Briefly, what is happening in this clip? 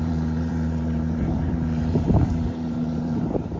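Kubota DC-93 combine harvester's diesel engine running steadily with a constant hum while cutting rice.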